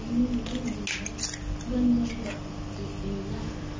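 Small baking tools being handled, giving a few sharp clicks, the loudest two in quick succession about a second in, over a faint steady hum.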